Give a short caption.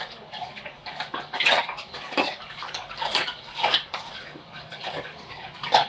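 Pit bull eating chicken.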